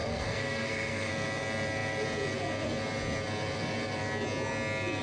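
Electric hair clippers buzzing steadily as they cut a boy's short hair, then stopping right at the end.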